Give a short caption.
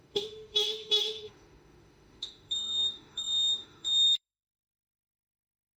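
Motorcycle's electric horn sounding in three short honks.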